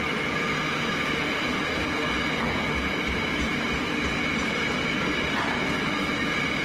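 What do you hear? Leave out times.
Loaded container wagons of a freight train rolling slowly past, a steady rumble of wheels on rail with a handful of separate knocks as the wheels cross rail joints.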